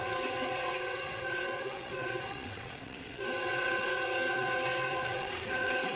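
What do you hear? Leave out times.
Passenger train running fast on jointed track, with wheels rumbling and clattering over the rail joints, while the GEU 20 diesel locomotive's multi-tone horn sounds.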